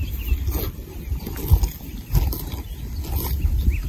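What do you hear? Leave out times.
Cattle grazing close by: faint, irregular tearing and munching of pasture grass over a low, uneven rumble.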